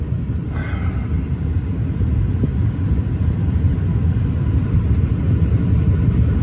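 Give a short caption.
A 1991 Lexus's engine rumbling at idle, heard from inside the cabin with the A/C running, just dropped back from 3,000 rpm.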